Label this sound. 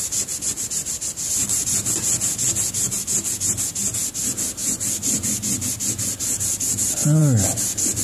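paper towel rubbing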